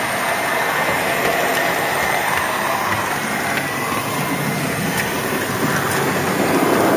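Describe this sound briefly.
Model train running along its track.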